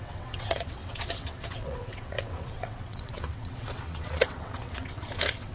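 Doberman chewing and crunching raw chicken on the bone: irregular crunches and clicks, the sharpest about four seconds in, over a steady low rumble.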